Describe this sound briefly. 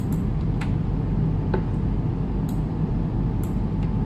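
Computer mouse clicks and keyboard key presses, scattered and irregular, some in quick pairs, over a faint steady hum.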